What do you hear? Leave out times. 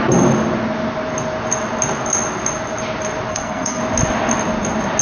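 Metal parts of a stud hole plug tool being handled and fitted onto its steel shaft.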